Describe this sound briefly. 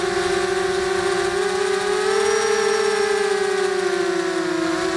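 Electric motors and propellers of an FPV drone, heard through its onboard camera, giving a loud steady whine that wavers slightly in pitch.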